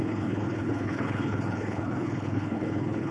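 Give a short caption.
1965 Harley-Davidson XLCH Sportster's 900 Ironhead V-twin running under way, with the clacking valvetrain typical of this engine.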